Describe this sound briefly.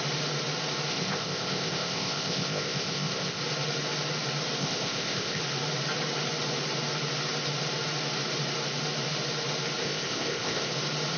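Steady hum with an even hiss, unchanging in level throughout.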